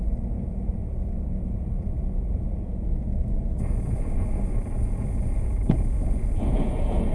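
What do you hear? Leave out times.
Road and engine noise inside a car's cabin, picked up by a dash cam while driving on a snowy highway: a steady low rumble that swells, with a brief louder hiss.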